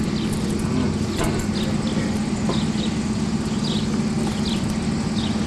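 An animal chirping repeatedly in short, high, falling notes, roughly two a second, over a steady low hum.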